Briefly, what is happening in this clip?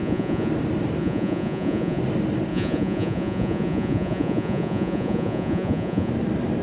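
Inside the cabin of an Airbus A321-200 airliner, a steady rumble of engine and rolling noise.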